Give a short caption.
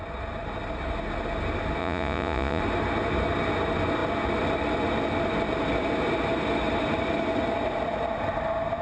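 Inside the cockpit of an F-16 fighter jet in flight.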